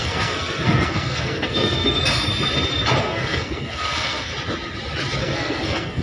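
Loaded freight wagons of a goods train rolling past close by: a steady rumble with wheel clicks over the rail joints. A brief thin wheel squeal comes about two seconds in.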